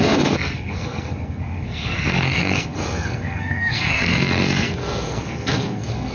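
A man snoring in his sleep: two slow snores about two seconds apart. Wind and surf noise cut off suddenly at the start.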